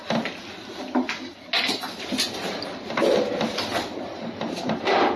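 Scattered light knocks and clatters of dough work and kindling: a long wooden rolling pin working thin dough on a wooden board, and dry twigs handled at a tandır oven. There are a few louder knocks, about one and a half, three and four and a half seconds in.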